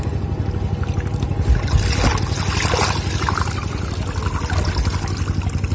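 Muddy water trickling and dribbling out through a woven bamboo basket as it is lifted and tilted to drain the catch, with a few soft splashes.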